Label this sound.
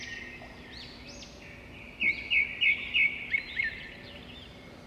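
songbird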